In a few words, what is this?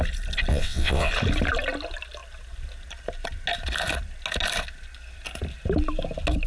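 diver breathing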